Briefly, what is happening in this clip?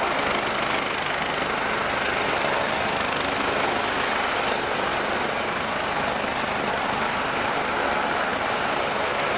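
BK 117 twin-turbine helicopter running on the ground with its rotors turning: a steady turbine whine over a fast, even rotor blade beat.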